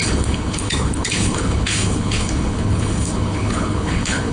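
Small sharp clicks and light scrapes of a screwdriver and small metal hinge parts being handled at an opened laptop's hinge bracket, several in the first two seconds and one more near the end, over a faint steady hum.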